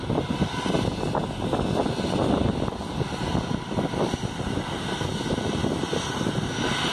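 Airbus A320 jet engines running at taxi power as the airliner rolls past, a steady rumbling noise.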